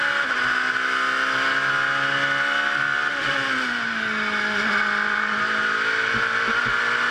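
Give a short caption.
LMP2 prototype race car's engine, heard from inside the cockpit at lapping speed. Its pitch climbs as the car accelerates and drops back as it slows for corners, several times over.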